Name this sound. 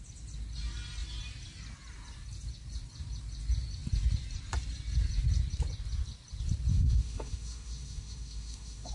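birds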